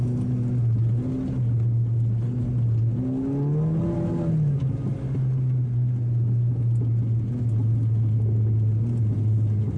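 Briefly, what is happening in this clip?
Volkswagen Golf GTI's four-cylinder engine heard from inside the cabin, revving up and dropping back again and again as the car is driven through bends and gear changes on a snowy road.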